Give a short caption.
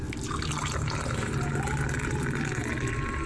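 Hot coffee being poured and splashed into small clay kulhad cups, working up a froth.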